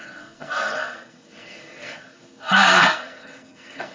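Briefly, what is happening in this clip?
A man breathing hard under the effort of single-leg hip raises.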